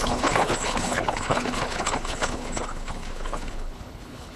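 Horse hooves clip-clopping as the horse draws a buggy, with the buggy rattling along, stopping about four seconds in.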